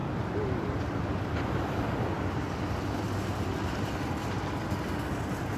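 Steady outdoor city background noise: a continuous low rumble with hiss and no distinct events.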